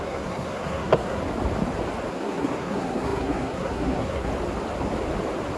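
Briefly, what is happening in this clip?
River water rushing over limestone ledges and small falls.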